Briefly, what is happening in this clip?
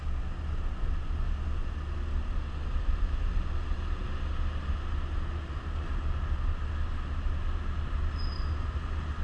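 Suzuki GZ150 motorcycle's single-cylinder four-stroke engine running at a steady cruise, heard from a helmet-mounted camera. Wind rumbles low over the microphone.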